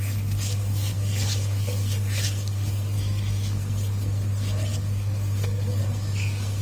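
Soft, scattered little clicks and rustles close to the microphone, over a steady low electrical hum.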